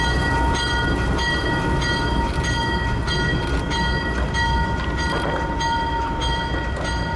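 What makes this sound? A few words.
diesel locomotive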